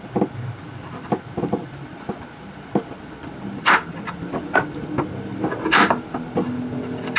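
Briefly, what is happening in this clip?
Kitchen knife cutting raw arrowroot into chunks on a wooden chopping board.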